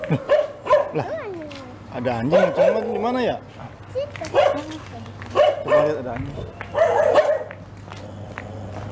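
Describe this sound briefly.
Several fierce dogs barking loudly and repeatedly in clusters of barks with short pauses between them.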